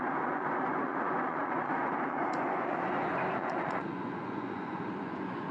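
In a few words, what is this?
airplane cabin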